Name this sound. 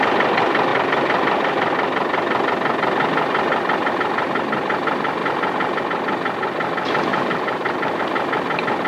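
tractor engine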